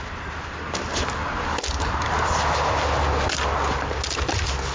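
Sharp knocks of a Fiskars splitting axe and split firewood against a stump chopping block: one loud crack a little under two seconds in, then a few lighter knocks near the end, over a low rumble.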